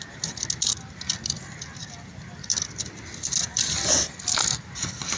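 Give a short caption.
Tent being taken down: scattered clicks and rattles as a tent pole is pulled apart and folded.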